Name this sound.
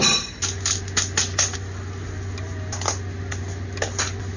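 electric motor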